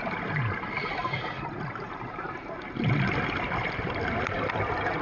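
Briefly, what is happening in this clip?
Underwater sound heard through a camera housing: scuba divers' exhaled bubbles gurgling up from their regulators over a steady rush of water, with scattered sharp clicks and knocks.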